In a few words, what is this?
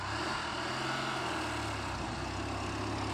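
car engine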